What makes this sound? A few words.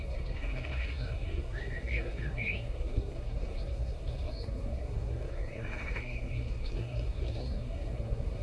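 bird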